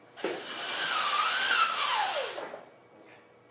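Pull-down projection screen rolling back up onto its spring roller: a whirring rattle of about two seconds, with a whine that rises slightly and then falls as the roller slows.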